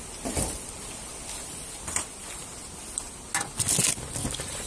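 A few short knocks and clicks of handling: a soft thump about half a second in, then sharp clicks and a brief cluster of rattling knocks near the end, over a steady background hiss.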